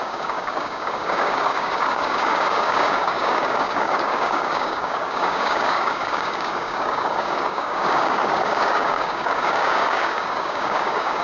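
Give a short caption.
Rain drumming on a car's roof and windshield, heard from inside the car as a loud, steady hiss of many small drops.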